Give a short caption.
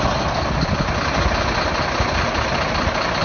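A vehicle engine idling steadily, with a thin high steady tone over it.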